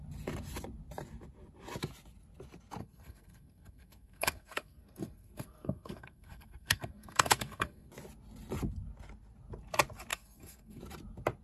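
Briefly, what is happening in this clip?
Corners of a paper journaling card being rounded off.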